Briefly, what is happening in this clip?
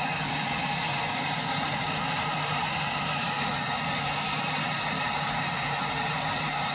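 Small propane stove burner on a 1 lb propane cylinder running on a high flame with a steady roaring hiss as it heats a small pot of water not yet boiling.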